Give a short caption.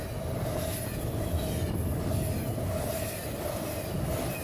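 Double-stack intermodal freight train passing close at speed: a steady rumble and rattle from the cars, wheels clicking over the rail joints, and a steady ringing tone running over the clatter.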